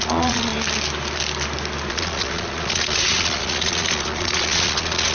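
Clear plastic bags of diamond-painting drills crinkling and rustling as they are handled, in irregular bursts that grow busier about halfway through.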